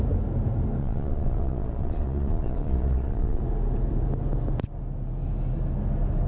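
Ford Mustang GT with its 5-litre V8, heard from inside the cabin while cruising at motorway speed: a steady low drone of engine and road noise. A single sharp click comes about four and a half seconds in.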